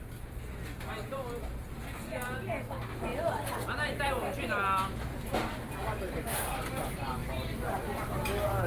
Ln., Guangzhou St., 萬華區, Taipei City - Traditional markets